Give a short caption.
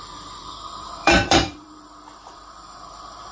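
A frying pan set down on a gas stove's metal grate.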